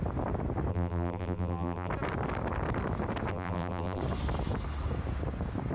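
Road traffic on a wide city avenue, an articulated city bus and cars driving past, with wind buffeting the microphone; the sound swells to its loudest in the middle.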